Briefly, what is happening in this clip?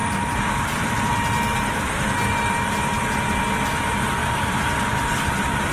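New Holland TC56 combine harvester running steadily while harvesting wheat: an even diesel engine drone mixed with the noise of the threshing machinery, with a thin, steady whine on top.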